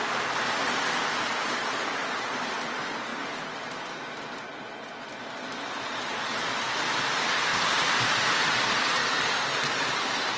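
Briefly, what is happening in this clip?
O-gauge model trains running on three-rail track.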